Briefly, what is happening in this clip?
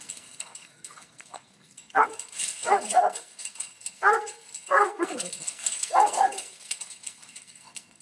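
Central Asian Shepherd dog (Alabai) barking at a ram through a chain-link fence.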